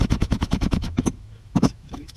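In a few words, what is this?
wire brush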